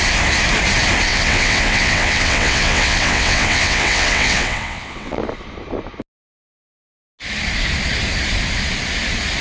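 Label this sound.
high-speed train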